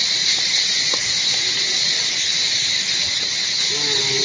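Steady high-pitched buzzing of an insect chorus. A short low call, like a voice, starts near the end.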